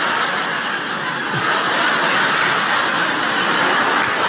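Large live audience laughing, a steady wash of many voices.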